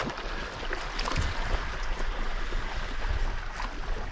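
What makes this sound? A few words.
water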